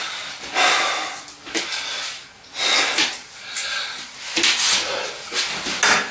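A claymore being swung through the air: several whooshes, mixed with sharp knocks, the loudest about five and a half seconds in.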